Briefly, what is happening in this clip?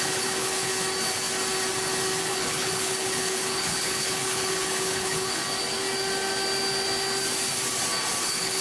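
CapSpray turbine HVLP sprayer running with a steady vacuum-like whine, feeding a Titan Maxum II spray gun laying on BIN shellac primer.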